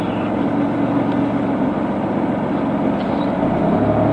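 Car engine idling, heard from inside the cabin while stopped at a traffic light, a steady low hum. Near the end the low hum swells slightly as the car begins to pull away.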